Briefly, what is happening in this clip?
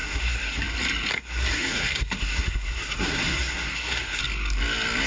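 Off-road dirt bike engine revving up and down as it is ridden hard along a rough trail, over heavy wind rumble on the microphone and sharp knocks from the bumps.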